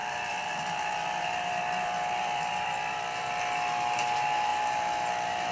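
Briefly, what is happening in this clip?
HO-scale brass model steam locomotive with a frame motor running along the track: a steady motor and gear whine with wheel noise, plus a hum from its onboard PFM sound speaker, which is switched off and only gives speaker feedback.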